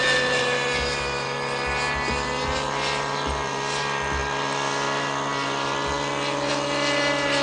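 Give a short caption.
Radio-controlled model helicopter with a small fuel engine running in flight: a steady engine and rotor whine whose pitch drifts up and down with the throttle.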